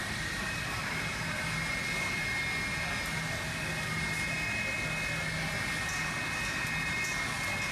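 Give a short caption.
McDonnell Douglas MD-80's two rear-mounted Pratt & Whitney JT8D turbofans at idle as the airliner taxis in: a steady rumble with a high, even whine.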